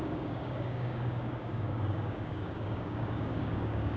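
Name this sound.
truck engine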